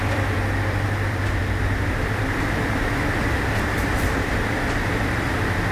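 Diamond DA42 Twin Star's propeller engines droning steadily, heard inside the cockpit.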